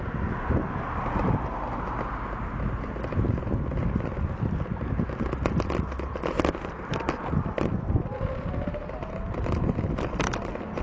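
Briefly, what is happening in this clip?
Wind buffeting the microphone of a camera carried on a moving bicycle, with tyre noise on asphalt and the bike's rattles and knocks.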